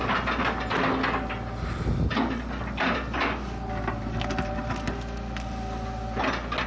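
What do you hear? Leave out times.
Hitachi EX120 long-arm excavator's diesel engine running steadily, with a whine that comes and goes as the arm works. The bucket knocks and crunches through banana stumps in repeated sharp cracks.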